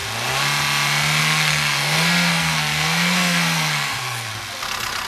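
Hyundai i10's 1.2-litre four-cylinder petrol engine revved by hand at the throttle cable with the bonnet open: it climbs from idle about half a second in, swells twice, and drops back to idle about four seconds in.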